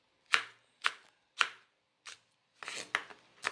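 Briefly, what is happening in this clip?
Chef's knife slicing a red bell pepper on a cutting board.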